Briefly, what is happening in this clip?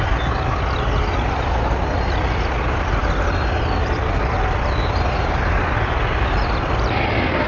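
Antonov An-225 Mriya's six turbofan engines at takeoff power: a loud, steady jet roar as the aircraft lifts off and climbs.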